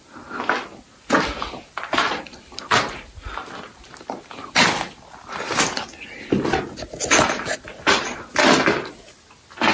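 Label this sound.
footsteps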